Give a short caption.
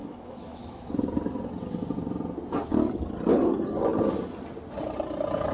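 Tiger growling.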